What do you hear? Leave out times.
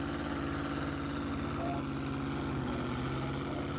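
Heavy truck engines running steadily under load as a military deuce-and-a-half truck and a lifted pickup pull against each other in a tug-of-war, with crowd noise.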